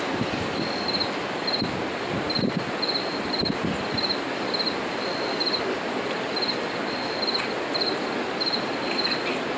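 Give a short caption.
Night insects chirping steadily.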